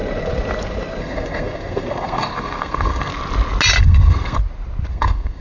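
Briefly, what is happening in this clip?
Water heating in a metal canteen cup on a small camp stove: a steady hiss with a faint tone slowly rising as it nears the boil.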